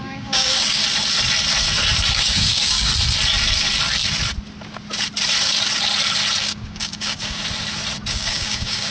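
Water spraying from a hose spray nozzle: a steady hiss for about four seconds, then shorter stretches that stop and start several times.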